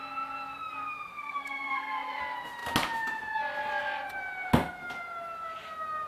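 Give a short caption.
A siren wailing.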